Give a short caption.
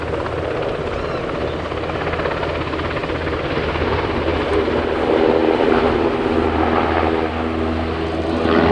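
NH90 twin-engine military helicopter flying overhead, its rotor and engine sound steady.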